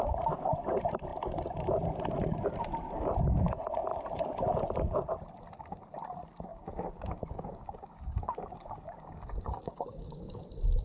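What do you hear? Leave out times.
Muffled underwater water noise from a camera held below the surface.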